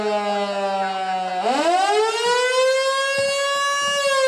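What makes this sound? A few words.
siren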